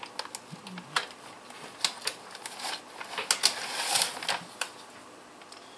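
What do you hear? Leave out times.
Small plastic zip bags of parts being handled and opened by hand.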